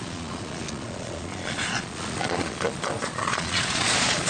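Pages of a softcover photobook being turned by hand: paper rustling, with a few short ticks of paper in the middle and a longer rustle near the end as the new page is laid flat.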